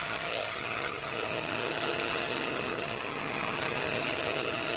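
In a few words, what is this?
stump grinder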